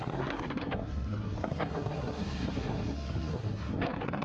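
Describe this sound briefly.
Wind buffeting the microphone over the steady rush and splash of white water churned up along the side of a boat under way.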